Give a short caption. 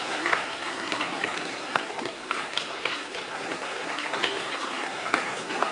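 Bicycle tyres rolling over a crushed-stone trail surface: a steady crunching hiss with frequent small clicks and rattles from the gravel and the bike.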